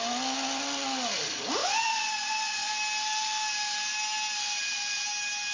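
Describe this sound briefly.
Air-powered cut-off wheel cutting through metal under the car.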